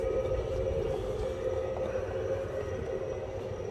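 Model train running past on its track: a steady motor hum over a rumble of wheels on rail, slowly fading as the coaches go by.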